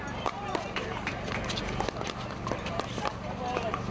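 Pickleball paddles hitting a hard plastic ball: a string of sharp pops at irregular intervals, some from the rally at the net and others from neighbouring courts, over people talking in the background.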